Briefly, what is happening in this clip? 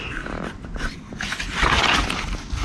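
A paper picture book being handled.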